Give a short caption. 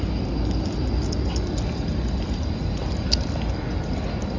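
Steady low outdoor rumble on a carried phone microphone.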